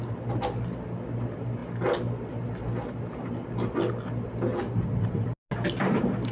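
A person eating with her fingers: chewing and mouth sounds, with a few short clicks and taps as she picks at the food, over a steady low hum.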